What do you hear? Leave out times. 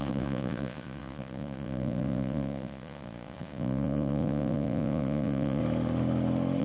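BMW M4's twin-turbo straight-six driving off on a wet road.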